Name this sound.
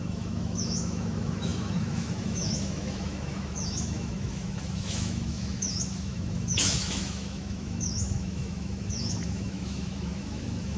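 bird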